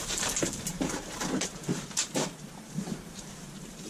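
Irregular scuffs and scrapes of shoes and hands on rock as a person climbs beside a rope through a narrow rock opening. The scrapes come thickest in the first couple of seconds, then thin out.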